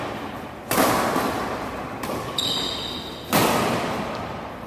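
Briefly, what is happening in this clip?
Badminton rally.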